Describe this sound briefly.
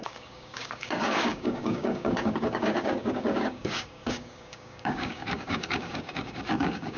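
Flathead screwdriver scraping old Wetlander bottom coating off a riveted aluminum jon boat hull in quick, repeated strokes.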